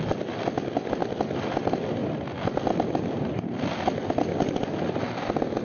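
Aerial firework shells exploding overhead: a dense, unbroken run of bangs and crackling bursts.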